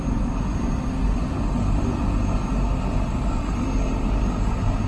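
Steady low mechanical rumble of vehicle noise heard from inside a car's cabin.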